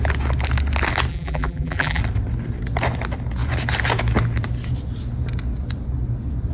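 Plastic packaging crinkling and tearing as a pack of small blank art paper cards is unwrapped by hand. The rustling comes in uneven bursts for about four seconds, then thins to a few light paper rustles and taps as a card is laid down.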